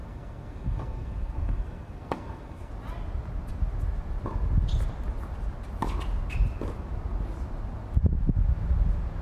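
Tennis rally on a hard court: a series of sharp knocks from rackets striking the ball and the ball bouncing, spaced irregularly about a second apart, over a steady low rumble.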